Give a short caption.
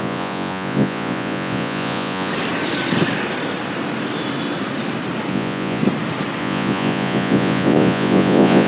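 Passenger train running on the rails below, a steady rumble with a few single knocks.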